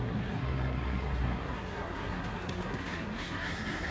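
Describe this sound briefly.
Nissan FJ20ET turbocharged 2.0-litre four-cylinder engine of a DR30 Skyline running at a steady speed.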